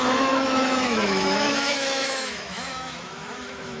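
Several petrol RC racing boats' two-stroke engines screaming at high revs together. Their pitches dip about a second in, and the sound fades about halfway through as the boats run away down the lake.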